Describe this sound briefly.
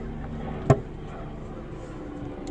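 Overhead storage cabinet doors in a camper being handled, opened and shut.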